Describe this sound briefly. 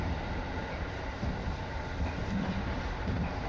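Interior running noise of a moving Tokaido Line electric commuter train.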